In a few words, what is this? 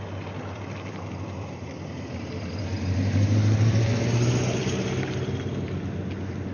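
vehicle engine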